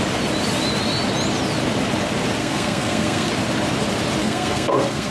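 Steady outdoor background hiss with faint, high chirps of small birds, about a second in and again near the end. One short, sharp sound about five seconds in is the loudest thing.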